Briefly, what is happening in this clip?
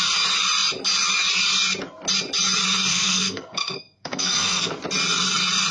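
Epson LQ-300+II 24-pin dot-matrix printer printing lines of text.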